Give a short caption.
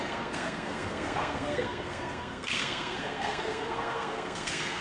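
Ice hockey play heard in an indoor rink: skates scraping the ice and four sharp clacks of stick and puck.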